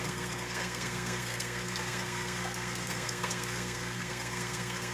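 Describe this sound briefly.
Aquarium water pump running with a steady hum, over the constant hiss of circulating water with faint ticks of bubbles.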